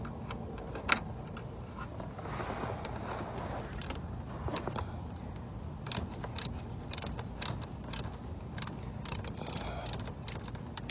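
Metallic clicks and clinks of a hand wrench working a tight bolt on the car's A/C compressor line fitting, sparse at first and coming thick and fast in the second half.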